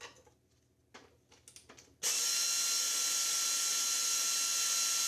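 Pneumatic air ratchet running steadily for about four seconds, starting about two seconds in, as it spins a bolt out of the mower frame: a loud air hiss with a steady whine. A few light metal clicks from handling the tool come before it.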